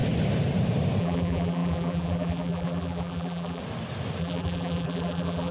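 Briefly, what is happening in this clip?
Sea waves breaking and washing over a pebble beach: four slow surges of surf.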